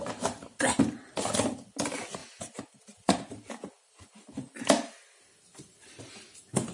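Cat litter being scooped and scraped about in a plastic litter tray, a run of irregular gritty scrapes and plastic knocks as a fresh clump is cleared out and dropped into the disposal bin.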